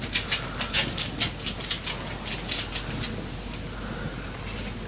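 A dog's claws clicking on a bare concrete floor as it walks about: a quick, irregular run of light clicks that dies away after about three seconds.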